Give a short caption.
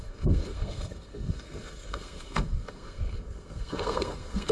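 Wind rumbling on the microphone over a bass boat's deck, with scattered thumps as an angler's feet shift on the deck while he fights a fish.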